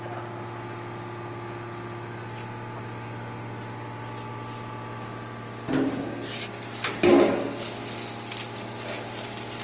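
Steady low machine hum, with crinkling plastic film and a few clanks as a film-covered deep-drawn sheet-metal part is handled and set down, first about six seconds in and louder about a second later.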